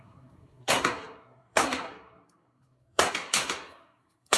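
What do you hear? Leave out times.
9mm Glock pistols fired at an indoor range.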